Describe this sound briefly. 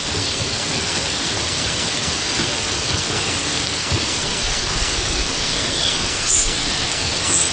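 Steady hiss of rain, with a few short high bird chirps scattered over it.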